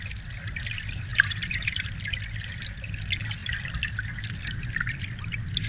Vasaknos, Lithuania, underwater
Hydrophone right at the bridge
Utenos apskritis, Lietuva, 7 November 2020